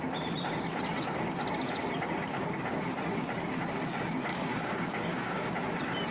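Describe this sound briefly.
Diesel-powered paddlewheel narrowboat under way: the engine running and the stern paddlewheel turning through the water give a steady, rapid rhythmic clatter.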